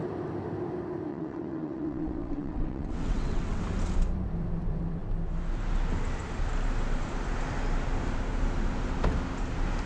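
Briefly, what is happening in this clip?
Car running on the road.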